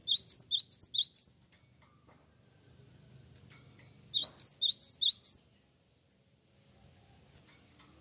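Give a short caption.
Cinereous tit singing.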